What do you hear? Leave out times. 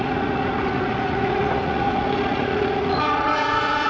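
Multi-tone air horn of a CC 206 diesel-electric locomotive hauling the Argo Parahyangan, sounded in long, nearly unbroken chords as the train approaches.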